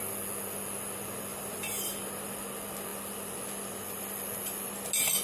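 Preethi induction cooktop humming steadily as it heats a rinsed, still-wet pressure cooker, with a faint click about one and a half seconds in and a sharp metal clink near the end.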